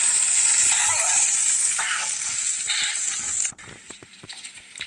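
Loud steady sizzling hiss of a lit bomb fuse, cutting off suddenly about three and a half seconds in, then a few faint clicks and taps.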